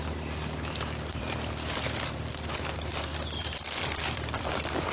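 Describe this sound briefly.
Dry hemp-fibre tinder nest crinkling and rustling as it is handled, with scattered sharp clicks.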